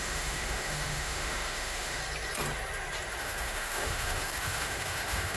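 A lathe running while a gouge cuts a spinning block of UHMW plastic, peeling off long ribbons of shavings. The cut makes a steady hiss over the motor's hum, with one sharp tick a little over one and a half seconds in and a rougher, crackling cut after that.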